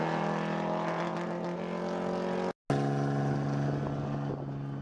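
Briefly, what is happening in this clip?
Vintage race car engines revving hard through a corner, the pitch climbing and dropping with gear changes and throttle. Three passes are cut together, with a brief break between each. The last pass ends with the engine note falling as the car slows.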